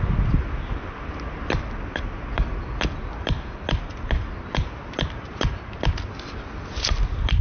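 Axe chopping into wood: sharp, evenly spaced strikes about two and a half a second, starting about one and a half seconds in and turning quicker and less regular near the end.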